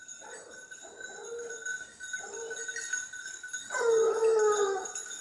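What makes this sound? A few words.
hound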